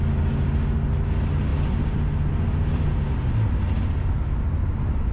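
Car driving, a steady low engine drone with road noise.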